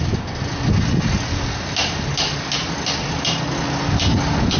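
Sharp clicks, starting about two seconds in at two or three a second and coming faster near the end, over a steady low hum of ceiling fans.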